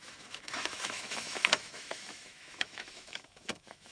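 A paper envelope being torn open and handled: a run of tearing and crinkling, loudest in the first couple of seconds, with a few sharp snaps of paper.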